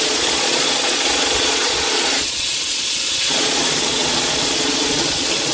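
Belt grinder grinding a hardened, tempered steel knife blade held flat against the belt: a steady hissing rasp of abrasive on steel, easing briefly about two and a half seconds in.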